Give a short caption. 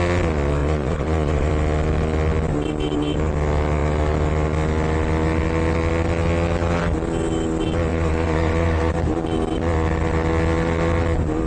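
Bajaj Pulsar NS200's single-cylinder engine accelerating through the gears.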